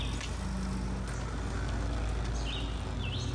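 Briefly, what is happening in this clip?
Outdoor ambience: a steady low hum and rumble, with a bird giving a few short chirps and a few faint clicks.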